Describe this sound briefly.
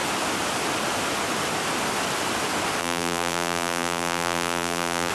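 Whitewater river rapids rushing: a loud, steady wash of water noise that never lets up.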